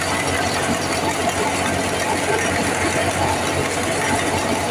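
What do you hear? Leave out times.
Tractor-driven wheat thresher running: a steady, dense mechanical clatter as straw is blown out of the machine.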